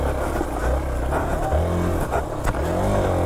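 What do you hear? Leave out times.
Motorcycle engine running at low revs, its pitch wavering up and down as the throttle is worked.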